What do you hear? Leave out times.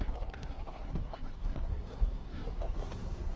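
Water splashing and sloshing at the side of a fishing boat, with a low wind rumble on the microphone.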